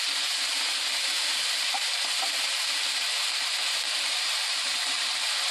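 Chicken pieces and minced garlic sizzling steadily in hot olive oil in a nonstick frying pan, with a single light click about three and a half seconds in.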